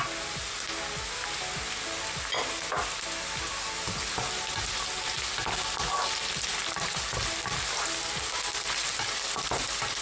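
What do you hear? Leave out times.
Sliced onions and green chilli sizzling in hot oil in a nonstick pan, stirred with a wooden spatula that knocks and scrapes against the pan many times over the steady hiss.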